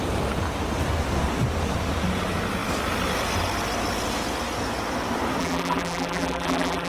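Cars driving one after another across a railway level crossing, engines and tyres running steadily.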